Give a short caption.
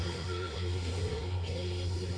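Metra commuter train rolling slowly, heard from inside a passenger car: a steady low rumble.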